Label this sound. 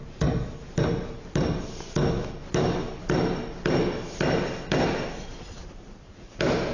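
hammer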